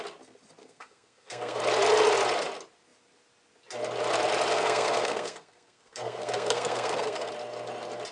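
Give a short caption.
Pfaff sewing machine zigzag-stitching elastic onto the leg-line edge of panties.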